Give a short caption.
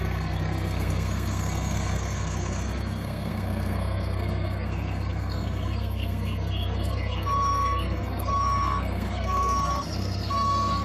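Tractor engine running steadily with a low hum.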